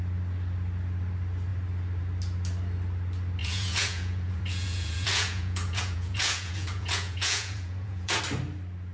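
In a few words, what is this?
engine parts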